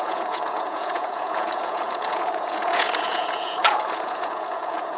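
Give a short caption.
Sound from a handlebar camera in a waterproof housing on a moving bicycle.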